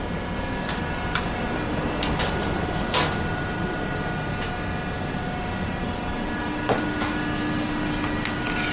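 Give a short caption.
Steady kitchen hum with scattered light clinks and clicks of metal tongs against plates and the metal steamer.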